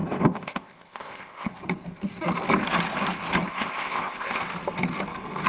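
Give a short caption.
Irregular knocks, bumps and rattles of a small wooden sailing dinghy being handled and readied, with gear knocking against the hull.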